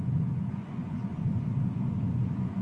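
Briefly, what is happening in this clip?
Steady low rumble of outdoor background noise on the nest camera's microphone, with a faint thin hum above it.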